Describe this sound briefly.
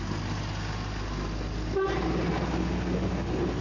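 Diesel engines of large coach buses running as they crawl past at close range, a steady low drone. Short horn toots sound over it.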